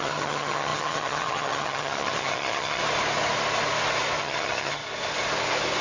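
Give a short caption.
Chopped corn silage blown up the fill pipe of a Case IH 600 forage blower and spraying into a silo: a steady rushing over the blower's even machine hum.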